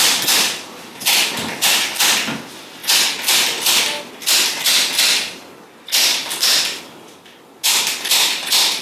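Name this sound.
adjusting instrument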